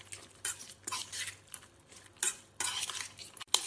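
Steel spoon stirring and scraping a moist salad of soaked moong dal and grated vegetables around a stainless steel bowl, in irregular strokes, with a sharp clink of spoon on bowl near the end.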